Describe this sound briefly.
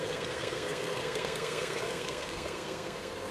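Lamb and tomato-paste stew sizzling and bubbling in a stainless steel pot, with a metal spoon scraping and clicking against the pot as it is stirred for the first part.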